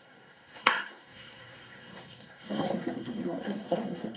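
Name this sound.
bottles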